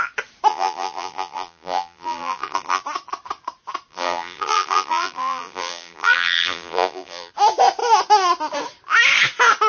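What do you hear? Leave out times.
Baby laughing.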